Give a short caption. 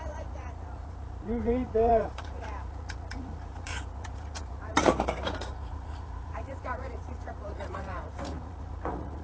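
Indistinct voices over a steady low engine rumble, with several clatters of scrap being moved about.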